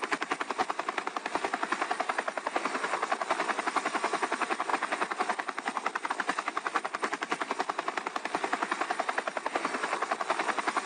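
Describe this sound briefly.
Small DC motors spinning the main and tail rotors of a homemade cardboard model helicopter, a steady, fast-pulsing buzz.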